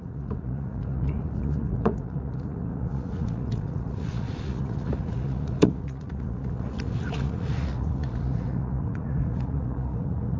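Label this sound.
hum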